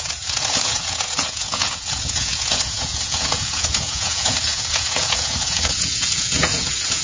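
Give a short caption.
Meat sizzling on a wire grill rack over glowing embers: a steady high hiss with frequent sharp crackles and pops.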